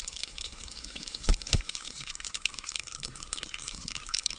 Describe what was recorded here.
getting dark already, with grey purple sky above the trees